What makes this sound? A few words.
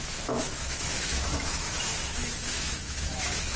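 plastic bag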